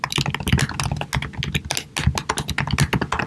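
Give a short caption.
Typing on a computer keyboard: a few single clicks.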